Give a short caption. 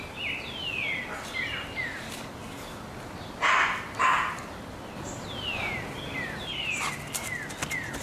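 Bernese Mountain Dog puppy barking during play.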